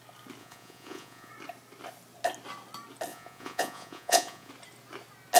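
A toddler licking and slurping vla (Dutch custard) from inside a ceramic bowl held up over the face: irregular wet mouth smacks and clicks, a few every second, the loudest about five and a half seconds in.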